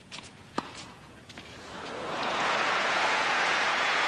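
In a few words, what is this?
tennis rally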